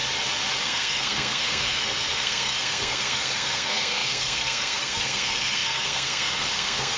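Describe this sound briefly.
Oxy-fuel cutting torch hissing steadily as it cuts through a rotted steel suspension bracket.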